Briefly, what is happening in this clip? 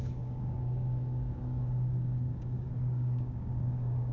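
Bass boat's bow-mounted electric trolling motor running with a steady low hum, carried through the deck.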